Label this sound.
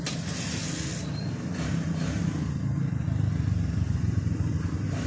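rooster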